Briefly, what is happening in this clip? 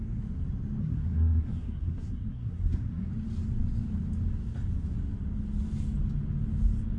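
Engine and road rumble of a GAZ A64R45 minibus with an Evotech engine, heard from inside the cabin.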